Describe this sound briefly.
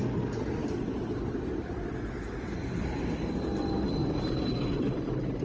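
A KTM-5M3 (71-605) tram pulling in along the rails.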